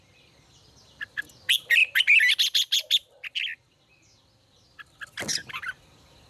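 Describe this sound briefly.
Red-whiskered bulbul singing.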